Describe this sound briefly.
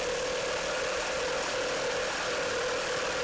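Makita JR3050T corded reciprocating saw running steadily under load, its blade sawing through a thick timber beam studded with nails. The saw is pulled into the cut by a hanging 5 kg weight.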